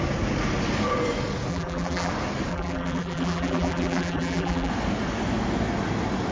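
Steady low rumble of an old yellow Lisbon tram approaching along its street rails, mixed with street traffic noise, with a single sharp click about two seconds in.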